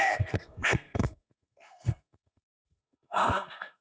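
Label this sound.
breathing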